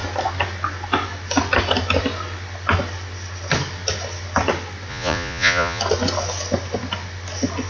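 Typing on a computer keyboard: irregular keystroke clicks, a few each second, over a steady low hum.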